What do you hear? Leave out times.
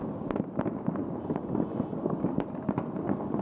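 Aerial fireworks display: a continuous barrage of sharp bangs and crackling from bursting shells.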